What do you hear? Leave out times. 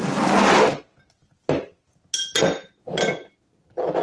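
Rusty metal hole saws being slid across a workbench and set down.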